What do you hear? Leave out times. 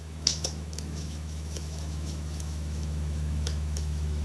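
Fluffy slime being kneaded and stretched by hand, making scattered small sticky clicks and pops.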